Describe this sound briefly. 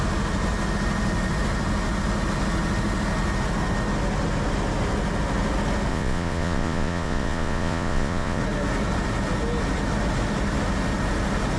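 Helicopter engine and rotor noise heard from inside the cabin.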